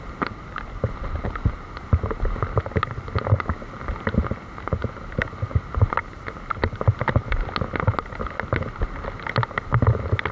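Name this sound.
camera handling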